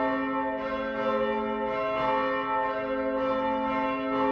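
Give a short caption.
Church bells ringing continuously, heard from inside the church.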